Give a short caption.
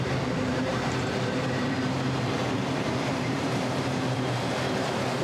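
Enclosed autorack freight cars rolling past in a steady stream: a continuous rumble and rattle of steel wheels on the rails.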